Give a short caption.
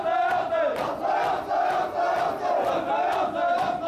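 Shia mourners performing matam: a crowd of men chanting loudly in unison while open hands strike chests in a steady, repeated rhythm of sharp slaps.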